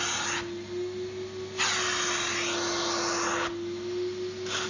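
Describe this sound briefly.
Carpet extraction machine's suction pulling through a hand tool worked over carpet.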